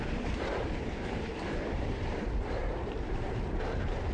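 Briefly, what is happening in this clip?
Off-road vehicle running steadily on a trail, with heavy wind buffeting the microphone.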